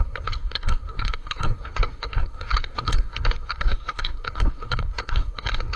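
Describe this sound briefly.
Footsteps of a trail runner on a mountain path.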